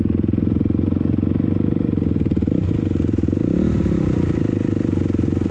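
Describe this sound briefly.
Honda dirt bike engine running and revving up and down as it rides over a rough, stony trail, with scattered knocks and rattles from the bike.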